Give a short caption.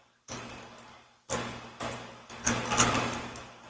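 Small plastic noodle-seasoning packets crinkling and rustling in gloved hands as they are cut open and squeezed out, in six short bursts.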